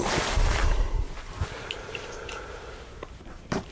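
A person shifting on a seat: about a second of clothing rustle with a low thump, then a few faint light clicks and ticks.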